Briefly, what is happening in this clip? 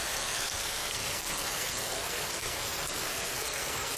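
A steady rain ambience: an even hiss of falling rain with faint fine patter, unchanging throughout.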